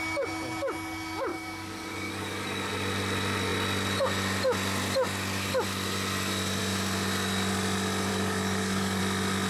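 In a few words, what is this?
engine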